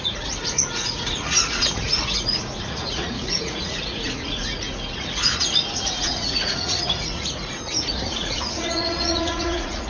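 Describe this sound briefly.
Many small aviary birds chirping and calling together.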